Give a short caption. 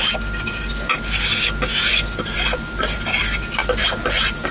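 Hand work on small wooden parts: scraping and rasping strokes on wood.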